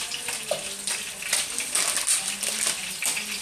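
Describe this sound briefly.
Tomatoes frying in a pan with a low, steady sizzle, under scattered clinks and knocks of kitchen utensils being handled.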